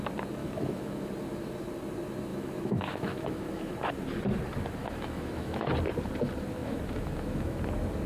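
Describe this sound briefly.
A few sharp knocks and thuds.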